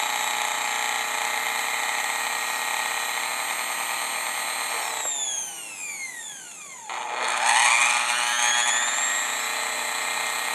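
Rewired Westinghouse turtle-shell sewing machine motor running on its foot controller with a steady high whine. About five seconds in it coasts down, falling in pitch, then speeds back up a couple of seconds later and runs steadily again. It is running quietly, being run in so the fresh grease in its wicks works its way in.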